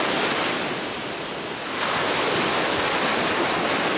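A soft rushing noise that swells at the start, eases off, and picks up again about two seconds in.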